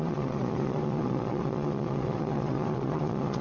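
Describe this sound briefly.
Ram pickup truck's engine running at a low, even idle while the truck creeps forward, heard inside the cab as a steady hum.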